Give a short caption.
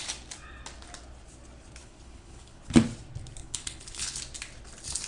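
Trading-card pack wrappers crinkling and tearing while cards are handled and flipped through.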